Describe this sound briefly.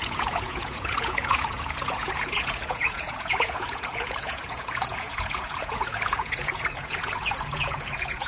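Shallow creek water trickling and splashing over stones.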